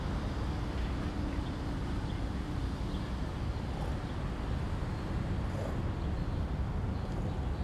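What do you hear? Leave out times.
Steady outdoor background noise with a low rumble: distant road traffic in a city courtyard.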